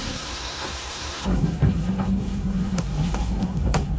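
Fish fillets sizzling in a frying pan for about a second and a half, then cut off abruptly by a steady low hum and rumble with a few clicks and knocks.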